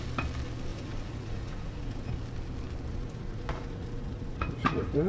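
Butter-brushed brioche buns sizzling steadily as they toast face down on a hot flat griddle pan, with a few light clicks and taps.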